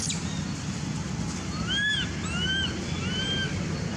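Three short whistled calls, each rising then falling in pitch, about half a second apart, over a steady low hum.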